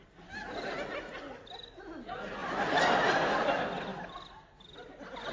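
Theatre audience laughing in waves, building to its loudest around the middle, dipping briefly and swelling again near the end.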